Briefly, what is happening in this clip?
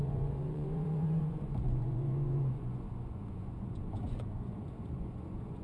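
A Toyota Corolla T-Sport Compressor's supercharged four-cylinder engine heard from inside the cabin.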